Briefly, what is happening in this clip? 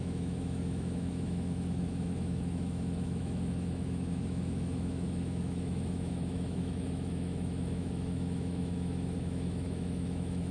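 Sonex light aircraft's engine and propeller droning steadily in flight, heard from the cockpit, with the same low pitch and loudness throughout: the engine is holding constant power.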